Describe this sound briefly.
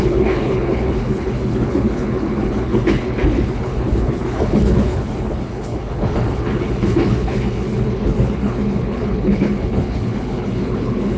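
Steady low rumble of a moving passenger train heard from inside an INKA stainless-steel executive coach, with a few faint knocks from the wheels and rails.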